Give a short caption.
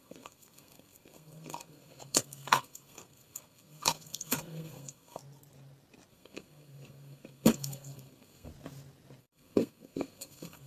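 Metal spoon clinking and scraping against a glass tumbler while scooping ice cream, heard close up as irregular sharp clicks, with chewing in between.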